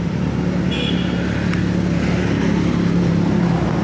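A motor vehicle's engine running at a steady low hum, with a short high chirp about a second in.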